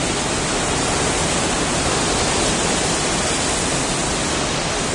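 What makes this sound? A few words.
rain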